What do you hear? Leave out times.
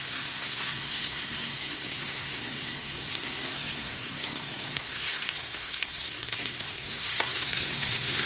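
Beaten egg sizzling in a hot skillet as chopsticks stir and scramble it, with scattered light taps of the chopsticks and a wooden spatula against the pan.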